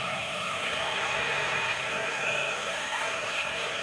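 Twin hydraulic pumps of a 1/12 scale metal RC excavator running with a steady whine. The pitch wavers about two and a half seconds in as the boom, arm and bucket are worked.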